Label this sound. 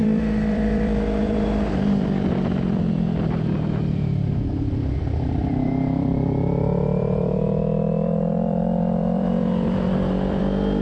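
motorcycle engine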